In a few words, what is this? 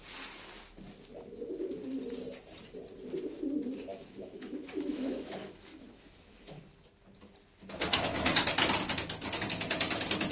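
pigeon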